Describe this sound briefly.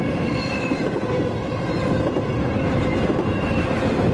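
Intermodal freight train's cars rolling steadily past, wheels clicking over rail joints with repeated wavering squeals from the wheels on the rail.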